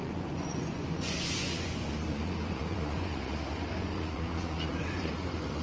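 Diesel city bus idling at the curb with a steady low engine drone. About half a second in, a burst of compressed-air hiss from its air system lasts just over a second.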